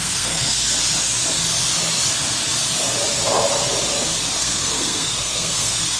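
Gravity-feed paint spray gun hissing steadily as it sprays black epoxy primer.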